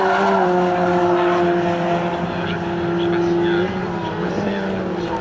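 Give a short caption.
Peugeot 208 race cars running hard on track, their engine notes rising and falling with revs and gear changes.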